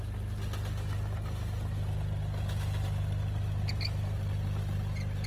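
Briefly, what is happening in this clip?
Heavy diesel engine of earthmoving equipment running steadily at a low, even pitch. Three short knocks come through over it.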